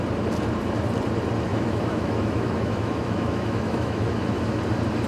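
Heavy military vehicle's diesel engine running at a steady idle, a constant low drone.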